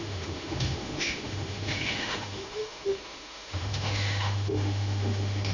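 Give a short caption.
Spice paste for beef rendang sizzling and frying in oil in a carbon-steel wok; the paste has cooked down far enough for its oil to separate.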